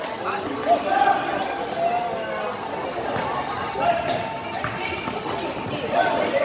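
Players and spectators calling out and chattering during a basketball game, with a few sharp knocks of the ball on the court. Near the end comes a short, shrill referee's whistle.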